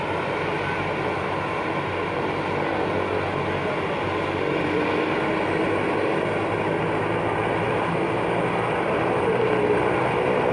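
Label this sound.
helicopter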